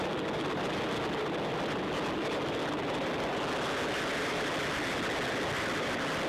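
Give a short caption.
The Dragon 33 rescue helicopter running loud and close as it takes off, a steady mix of turbine and rotor noise.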